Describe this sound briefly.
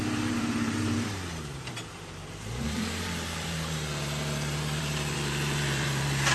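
Jeep Wrangler engine working up a steep dirt slope.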